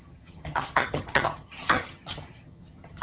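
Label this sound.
table tennis ball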